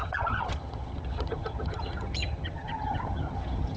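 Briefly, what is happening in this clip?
Chickens clucking.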